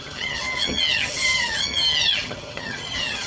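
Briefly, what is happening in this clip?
Very young kittens mewing repeatedly while being bottle-fed milk: thin high-pitched mews, each falling in pitch, about four loud ones and several fainter ones in between.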